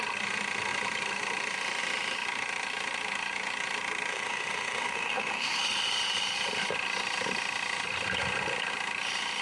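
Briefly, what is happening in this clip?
Steady mechanical hum and hiss of a camcorder running inside an underwater housing.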